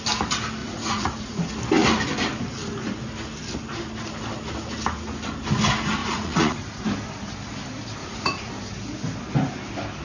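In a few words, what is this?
dishes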